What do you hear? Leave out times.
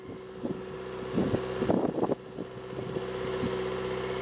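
Wind buffeting the microphone in irregular gusts over a steady mechanical hum made of several held tones, like a machine or engine running nearby.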